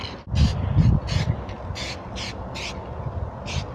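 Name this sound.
spray can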